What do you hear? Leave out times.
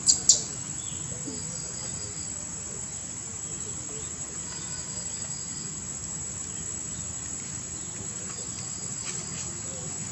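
Insects chirring outdoors: a steady high-pitched drone.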